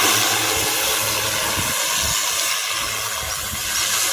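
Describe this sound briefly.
Multirotor agricultural spray drone flying low over the crop.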